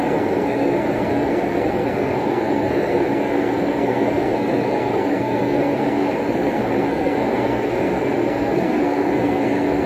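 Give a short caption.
Steady low rumbling hum with one constant tone running through it.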